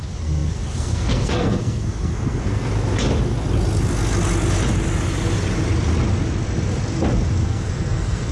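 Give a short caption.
Diesel dump truck engines running while their raised beds tip out soil: a steady low rumble broken by a few sharp knocks.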